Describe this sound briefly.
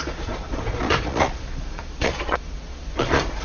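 Handling noise at a workbench.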